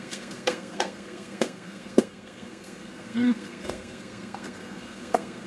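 Scattered sharp clicks and knocks of things handled on a kitchen counter, over a steady low sizzle of cutlets frying in a pan. A short hummed "mm" from a woman about three and a half seconds in.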